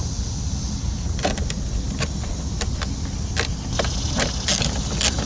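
Scattered clicks and taps as a plastic fuse-box cover is handled and fitted into place. Near the end, runs of rapid ratchet clicking as its screws are tightened with a ratchet and 8 mm socket.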